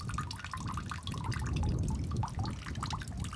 Sasino, near Chelst brook - water tank trickle
water running down from a steel barrel into a water tank.